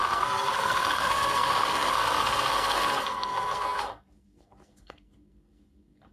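Electric DC motor and drivetrain of a 1/14 Tamiya King Hauler RC truck spinning under throttle for about four seconds, a steady whine that rises a little in pitch and then stops. It is turning backwards on forward throttle: the motor wires are connected the wrong way round.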